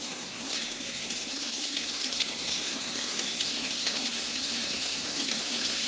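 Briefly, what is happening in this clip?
Shredded Tuscan-blend hard cheese (Parmesan, Romano, Asiago) sizzling on the hot plates of a Dash mini waffle maker. It is a soft frying hiss that grows gradually louder as more cheese lands on the plates and starts to melt.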